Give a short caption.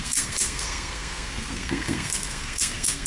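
Makeup sponge dabbing liquid foundation onto skin.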